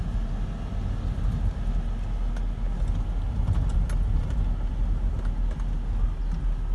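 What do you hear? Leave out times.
Truck engine and road noise inside the cab while driving.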